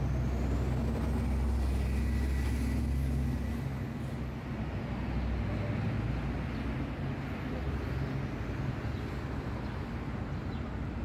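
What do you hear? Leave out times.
Street traffic.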